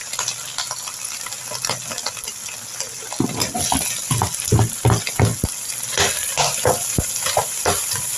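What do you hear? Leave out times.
Diced pork frying in a nonstick wok with a steady sizzle, while a metal spatula stirs it, scraping and clicking against the pan in runs of quick strokes.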